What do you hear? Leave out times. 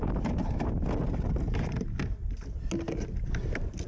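Wind blowing on the microphone and water splashing against a kayak's hull, with scattered sharp clicks and knocks from the boat.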